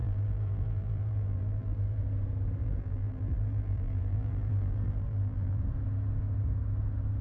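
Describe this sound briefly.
Game-drive vehicle driving along, its engine and running gear a steady low drone.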